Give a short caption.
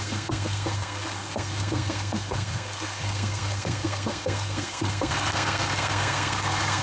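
Minced beef sizzling in a frying pan while a wooden spatula stirs it, with scattered taps and scrapes of the spatula against the pan. A steady low hum runs underneath.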